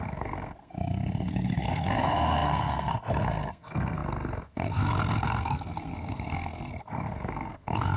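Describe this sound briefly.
Tiger roaring again and again, one loud roar after another.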